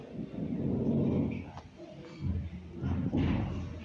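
Hands handling a knitted wool sock and yarn on a paper-covered table: soft rubbing and rustling in two swells, with a small click just before the halfway point.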